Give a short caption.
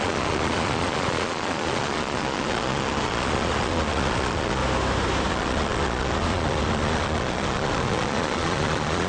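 Steady rushing of fast-flowing mountain water, a waterfall or whitewater creek in a rocky gorge, with faint low tones swelling and fading underneath.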